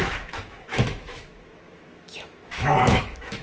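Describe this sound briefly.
German Shepherd barking in irregular short bursts, hyped up in rough play.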